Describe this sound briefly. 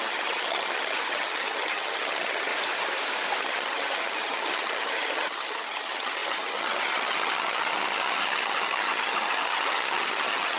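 A river flowing steadily, a continuous rushing hiss of moving water that shifts slightly in level a few times.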